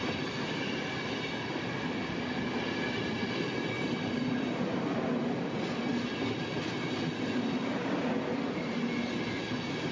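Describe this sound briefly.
Passenger coaches of a long Trenitalia express train rolling past on the rails: a steady rumble of wheels on track with a thin, steady high-pitched squeal over it.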